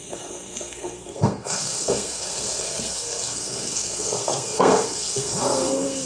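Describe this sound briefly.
A large plastic syringe drawing water up from a plate.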